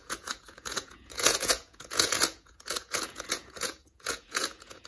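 Plastic pieces of a GAN Skewb M magnetic twisty puzzle clacking and scraping as it is turned by hand, in a quick, irregular run of turns with a brief pause about four seconds in.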